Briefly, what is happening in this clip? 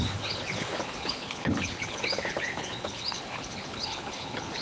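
Small birds chirping and calling over a steady background hiss, with a few sharp clicks now and then.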